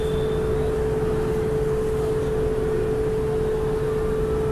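A steady pure tone at one fixed pitch, unchanging in level, over a faint low hiss.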